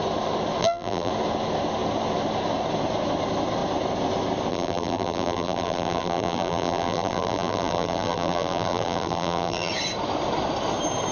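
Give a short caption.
Class 26 diesel locomotive's engine running steadily as the train moves.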